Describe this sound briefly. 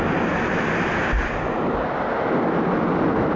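Rushing creek water from a cascade close to the camera, a steady loud hiss.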